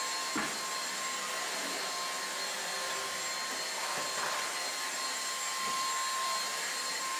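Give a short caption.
Dyson cordless stick vacuum running steadily with a high motor whine.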